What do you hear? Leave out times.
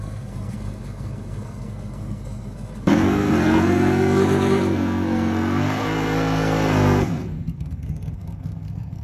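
Hot rod engines in separate clips. First, an engine runs steadily at a low speed.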